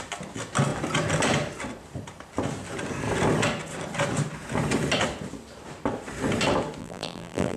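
No-Mar mount/demount bar levering a tire bead off a spoked motorcycle rim by brute force. The tire rubber and the bar scrape and rub against the rim in a series of uneven bursts as the bar is pulled around.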